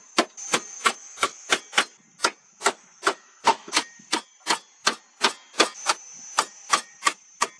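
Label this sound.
wood chopping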